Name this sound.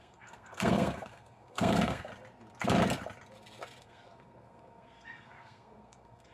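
pull starter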